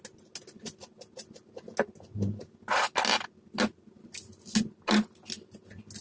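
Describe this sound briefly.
Small metal hardware and a spanner being handled while nuts are fitted and tightened on an amplifier's metal chassis panel: irregular clicks, clinks and short scrapes.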